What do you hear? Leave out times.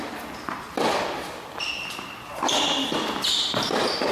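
Tennis ball struck by rackets and bouncing on an indoor court during a rally.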